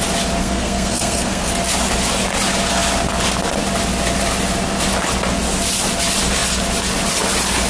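Paper napkins rustling and crinkling faintly as they are handled and folded flat on a table, with scattered light taps and a small cluster of sharper crackles about three seconds in, over a faint steady hum.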